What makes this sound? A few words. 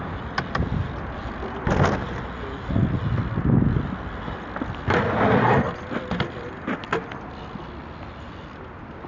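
BMX bike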